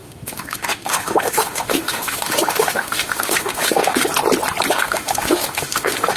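Hands washing plastic toy animals in a basin of water: irregular splashing and sloshing, starting about half a second in.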